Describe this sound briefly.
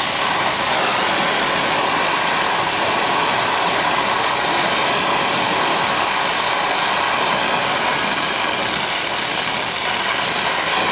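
Oxy-fuel brazing torch flame hissing steadily as bronze brazing rod is melted onto a red-hot cast iron part.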